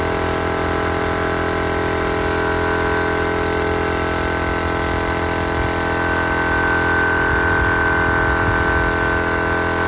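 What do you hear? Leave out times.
Air compressor running steadily, its motor and pump giving a constant hum, under the hiss of air spray guns at work.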